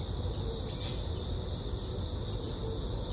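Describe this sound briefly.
A steady, faint night-insect chorus of crickets, a continuous high shrill trill.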